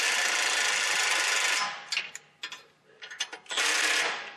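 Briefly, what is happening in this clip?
Impact ratchet running in four short bursts, tightening the flange nuts on a new exhaust Y pipe. A few light clicks come before the first burst.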